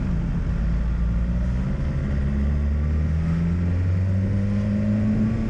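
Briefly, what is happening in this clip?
Motorcycle engine pulling up a mountain road, with wind rush.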